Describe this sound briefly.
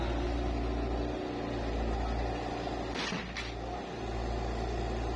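Yanmar mini excavator's diesel engine running steadily as it works its arm.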